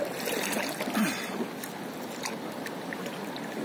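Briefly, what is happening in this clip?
Water lapping and trickling around a stand-up paddleboard.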